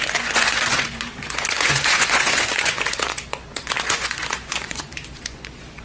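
Plastic zip-lock bags of diamond-painting drills crinkling as they are handled, with many small crackles. Busier and louder for the first few seconds, then lighter and more scattered.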